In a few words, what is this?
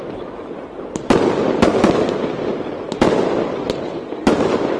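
fireworks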